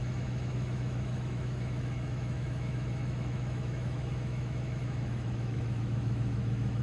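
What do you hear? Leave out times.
2010 Mercedes E550 coupe's 5.5-litre V8 idling through a resonator-delete H-pipe exhaust after a cold start, a steady deep drone.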